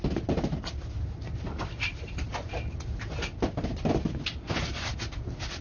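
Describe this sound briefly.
Floor-tiling work noises.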